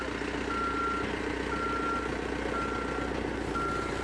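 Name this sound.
backup alarm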